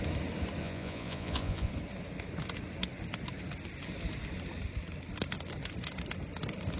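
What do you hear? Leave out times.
Wood fire crackling in a metal brazier.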